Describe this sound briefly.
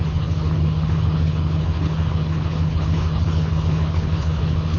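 Dodge Ram pickup's engine idling steadily with a low, even drone.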